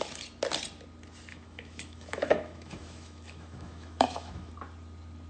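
Light knocks and clatters of a plastic mixing bowl as spinach is tipped into it from another bowl and then handled, a few separate knocks spread through, over a low steady hum.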